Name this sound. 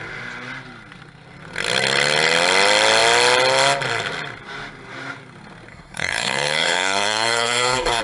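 car engine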